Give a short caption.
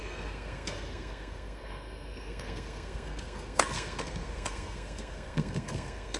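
Badminton rackets striking a shuttlecock in a doubles rally.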